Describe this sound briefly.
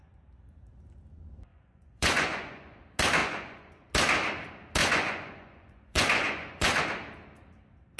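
Ruger 10/22 semi-automatic .22 LR rifle firing CCI Mini-Mag 36-grain hollow-point rounds, each shot echoing in an indoor range.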